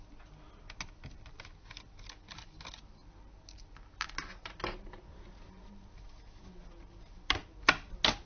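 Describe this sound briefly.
Plastic clips of a Lenovo Flex 14 laptop's display housing clicking and snapping loose as the lid is pried apart with a plastic opening tool. Scattered light clicks.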